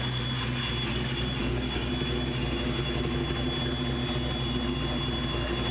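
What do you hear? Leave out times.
Supercharged 306 ci V8 of a 1992 Ford Mustang foxbody (Boss 302 block, Vortech V2SQ blower) idling steadily, with a steady high whine riding over the low exhaust note.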